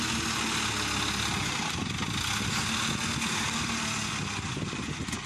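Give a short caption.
JCB backhoe loader's diesel engine running, its engine note rising and falling a few times as the machine works.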